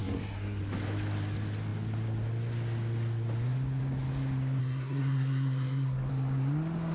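A jet ski's engine runs close by with a steady drone. Its pitch steps up twice as the throttle opens. Water and wind noise sit underneath.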